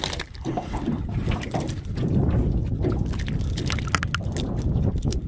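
Wind rumbling on the microphone over water lapping at the hull of an aluminium jon boat, with scattered light clicks and knocks, more of them in the second half.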